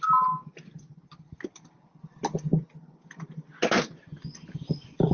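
Scattered clicks and knocks of a front door's knob and latch being handled as the door is opened, with a sharp knock about three and a half seconds in. A rougher, steadier noise starts near the end.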